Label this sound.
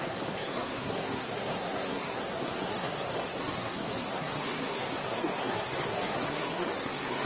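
stream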